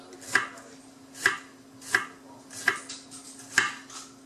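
A kitchen knife chopping cucumber on a wooden cutting board: five separate sharp chops, a little under a second apart.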